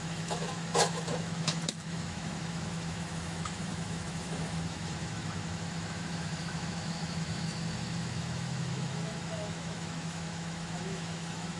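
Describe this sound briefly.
A steady low mechanical hum over a constant noise bed.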